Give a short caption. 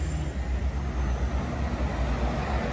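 A large vehicle running with a steady low hum over street traffic noise.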